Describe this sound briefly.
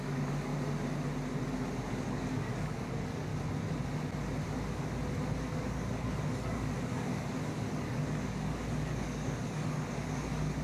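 An engine running steadily: a continuous drone with a pulsing low rumble underneath.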